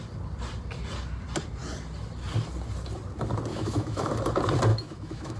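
A stick of sidewalk chalk scraping on a concrete sidewalk in quick, repeated shading strokes, about three a second.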